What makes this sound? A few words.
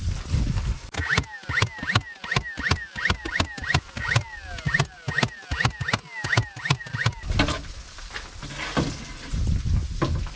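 nail gun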